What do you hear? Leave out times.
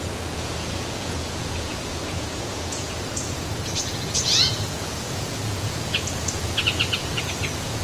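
Forest ambience: small birds chirping and trilling over a steady rushing background noise.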